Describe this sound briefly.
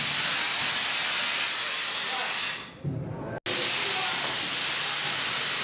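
Steady, loud hiss of rushing air from a running compressor.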